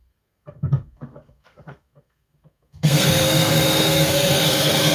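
Handheld power drill running steadily for a little over two seconds, starting about three seconds in and stopping abruptly, driving a screw to fasten a part onto a plastic kayak crate. Before it, a few light knocks of plastic parts being handled.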